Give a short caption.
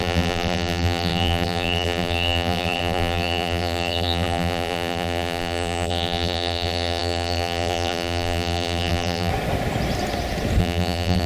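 Steam-hauled passenger train running past at a distance, a steady rumble of engine and coaches on the rails. Birds chirp over it.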